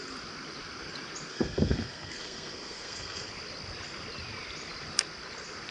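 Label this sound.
kayak paddle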